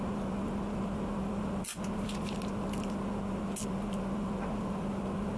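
Steady background hum with a constant low tone. Two faint short clicks, the first about one and a half seconds in and the second about three and a half seconds in.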